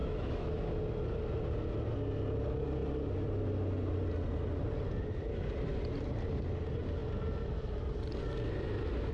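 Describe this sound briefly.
Suzuki V-Strom 650 XT's V-twin engine running steadily at an even pitch while riding on a dirt track, over a constant low rumble.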